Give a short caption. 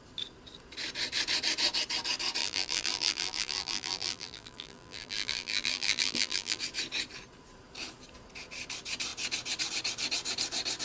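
Steel parallel-clamp jaw being polished by hand, rubbed back and forth in quick, even, rasping strokes across a sheet on the bench. The strokes come in five runs with short pauses between them.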